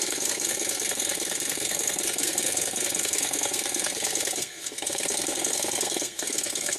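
Stuart Double 10V twin-cylinder model steam engine running slowly at low pressure, its exhaust beats and valve gear making a fast, even rhythm, the beats now even after fine adjustment of the eccentrics. The sound dips briefly twice in the second half.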